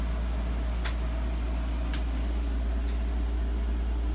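Steady low hum of a Fan-Tastic Fan roof vent fan running in a small camper, with three light clicks about a second apart.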